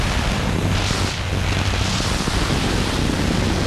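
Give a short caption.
Loud wind rush and a steady engine drone through the open door of a skydiving plane in flight.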